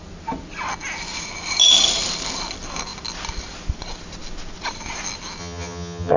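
Kitchenware handled on a counter: a sharp clink with a high ring about one and a half seconds in, light handling noise, then two solid knocks near the end.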